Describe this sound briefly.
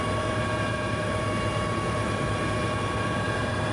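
Helicopter turbine engine and rotor heard from inside the cabin in flight: a steady, loud drone with several constant high-pitched whining tones over it.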